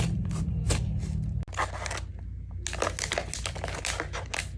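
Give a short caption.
Glossy slime stretched and squeezed by hand, with fine wet clicks and pops.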